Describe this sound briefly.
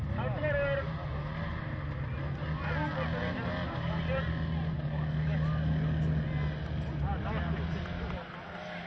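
A car engine running steadily close by.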